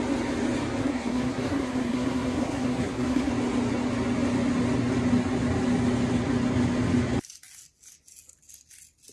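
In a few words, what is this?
machine hum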